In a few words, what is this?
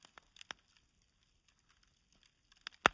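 fire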